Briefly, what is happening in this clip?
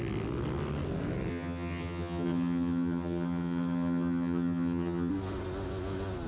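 Motocross bike engines revving on a dirt track.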